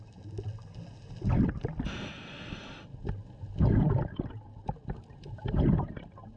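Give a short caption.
Scuba diver breathing through a regulator underwater.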